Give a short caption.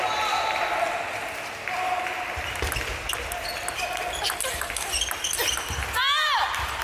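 Table tennis doubles rally: the celluloid ball clicks off paddles and the table.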